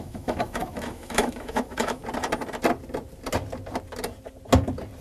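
Irregular light clicks and ticks of screws being driven by hand with a Torx 15 screwdriver into a dishwasher door's front panel, several a second, with one sharper knock near the end.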